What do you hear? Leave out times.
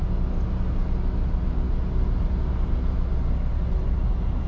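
Mercedes-Benz Atego 1024 truck's four-cylinder diesel engine running steadily at road speed, heard from inside the cab along with tyre and road noise.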